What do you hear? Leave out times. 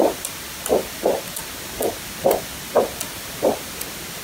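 Paper pages of a paperback book being turned by hand, a soft rustle or flick with each page.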